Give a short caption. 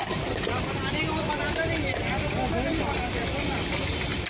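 Busy street ambience: steady traffic noise and background chatter, with a few sharp clicks.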